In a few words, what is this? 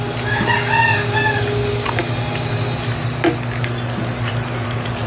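rooster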